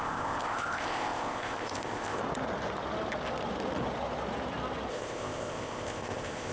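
Opel Vectra A sedan moving slowly at low speed, its engine and tyres a steady, faint sound that slowly fades. A single sharp knock comes about three and a half seconds in.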